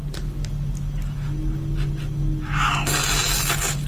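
Close-up eating sounds: a mouthful of meatball and leafy greens taken off a spoon and chewed. There are faint clicks, then a louder noisy burst lasting nearly a second about three seconds in, over a steady low hum.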